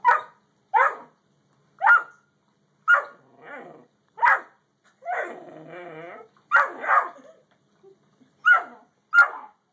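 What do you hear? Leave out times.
Dogs squabbling over a bone.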